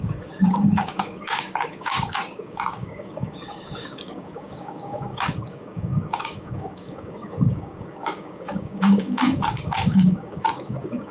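Plastic clicks and clacks of a 3x3 Rubik's cube as its layers are turned by hand, in quick runs of several turns with pauses between.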